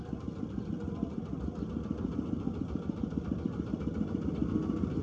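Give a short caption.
A small engine idling nearby, running steadily with a rapid, even pulse.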